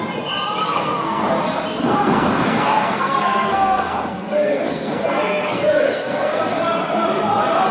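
Dodgeballs being thrown and bouncing off a wooden court floor, echoing in a large hall, under many players' voices shouting across the court. It grows louder about one and a half seconds in.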